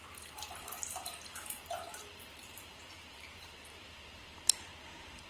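Dashi stock dripping and trickling from a paper-towel-lined mesh strainer into a stainless steel bowl. It is a faint, irregular run of small drips and splashes over the first two seconds or so, thinning out after that. A single sharp click comes near the end.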